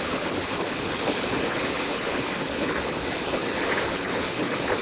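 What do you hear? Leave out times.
Small 1920 steam switcher locomotive running along the line, heard from its front pilot: a steady hiss of steam over the rush of the moving engine, easing off slightly in loudness.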